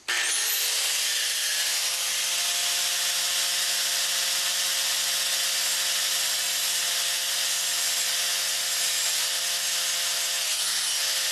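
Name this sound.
angle grinder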